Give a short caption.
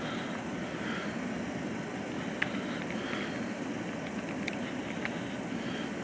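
A vehicle engine idling with a steady low rumble, with a few faint clicks.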